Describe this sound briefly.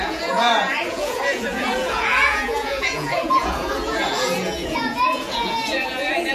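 Indistinct chatter of many children and adults talking over one another, echoing in a large room.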